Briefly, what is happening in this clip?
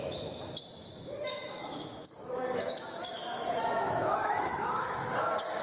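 Basketball game sounds in a large gym: the ball bouncing on the hardwood court, with players and coaches calling and shouting throughout, echoing in the hall.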